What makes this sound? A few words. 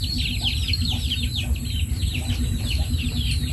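birds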